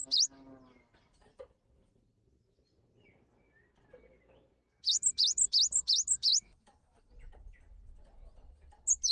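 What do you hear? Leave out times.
Cinereous tit (gelatik batu) singing.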